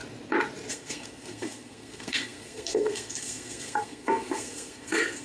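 Spatula, mixing bowl and metal cake pans knocking and clinking as cake batter is scraped from the bowl into the pans: about half a dozen sharp, irregular knocks, the loudest near the end.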